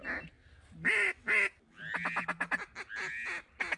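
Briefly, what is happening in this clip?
Mallard duck call blown close by, imitating a hen mallard: loud sequences of short quacks, several runs in a row with brief pauses, some runs quicker and more clipped than others, used to bring circling ducks in.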